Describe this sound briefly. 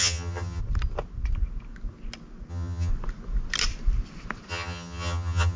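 A .45 Colt handgun being reloaded by hand from an ammunition box: scattered metallic clicks and clinks of cartridges and gun parts.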